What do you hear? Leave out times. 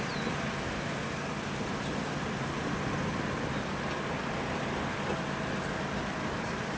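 Steady low hum of idling road vehicles and traffic, with no clear strikes or rhythm.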